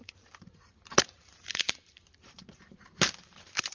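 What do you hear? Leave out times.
Hatchet chopping into a rotten log and strips of resin-soaked fatwood being torn off it.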